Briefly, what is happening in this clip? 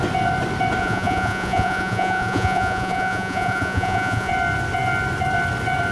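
Railway level-crossing warning bell ringing in a rapid, steady repeated ding while a passenger train runs past over the crossing.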